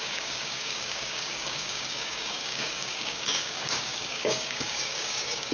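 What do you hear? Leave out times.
Tomato sauce simmering with a steady sizzle in a nonstick frying pan.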